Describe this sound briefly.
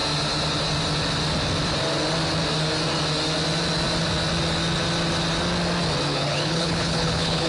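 Global Drone X183 quadcopter's motors and propellers whining steadily, heard from its onboard camera.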